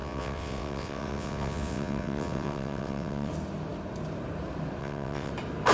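Steady low mechanical hum with a faint hiss. A sudden, louder clatter begins near the end.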